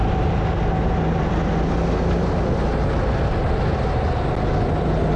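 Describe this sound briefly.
Sodi RX-8 kart's 270cc four-stroke engine running on track.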